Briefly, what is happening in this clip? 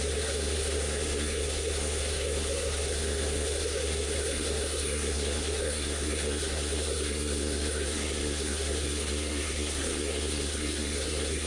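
Kennametal Dodeka 4-inch shell mill on a Makino a81nx horizontal machining center taking a roughing face cut in 6Al-4V titanium: a steady low hum with steady tones above it, under the continuous hiss and spatter of flood coolant.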